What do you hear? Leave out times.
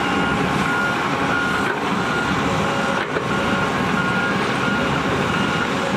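Diesel engines of heavy earthmoving machines running steadily: a dump truck tipping its load, a padfoot vibratory roller and a crawler dozer.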